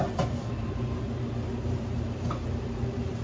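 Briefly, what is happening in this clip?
Steady hum of sandwich-shop kitchen equipment.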